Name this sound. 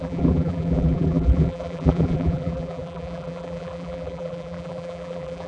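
crowd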